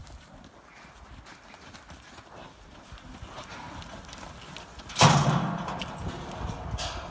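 Cattle shuffling and stepping on the dirt floor of a stockyard pen, hooves knocking softly. About five seconds in, a sudden loud sound with a low pitched core rises above them and fades over about two seconds.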